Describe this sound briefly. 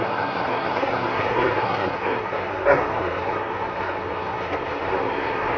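Bauer BG 36H rotary piling rig running steadily while drilling, its engine and hydraulics giving a constant mechanical noise with a low hum.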